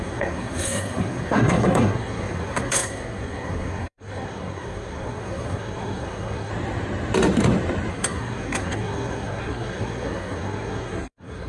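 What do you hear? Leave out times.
Wooden spoon stirring a pot of stock with diced turnips and onions, scraping and knocking against the stainless steel pot, over a steady background noise.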